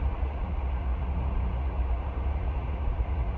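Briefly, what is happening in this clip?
Passenger train carriage running at speed, heard from inside the car: a steady low rumble and rolling noise from the wheels on the rails, with no break or change.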